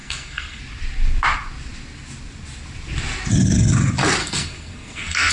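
A dog making a short low vocal sound a little over halfway through, with a few fainter brief sounds before and after it.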